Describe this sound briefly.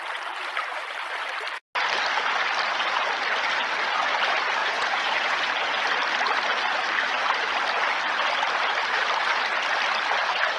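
Shallow woodland stream running over stones.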